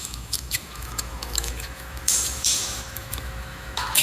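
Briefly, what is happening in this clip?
A small clear hard-plastic slime container being handled and opened: a string of sharp clicks and taps.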